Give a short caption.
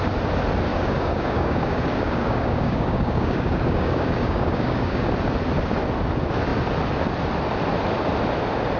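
Motorcycle riding along a road: steady wind rush over the microphone with the engine running underneath.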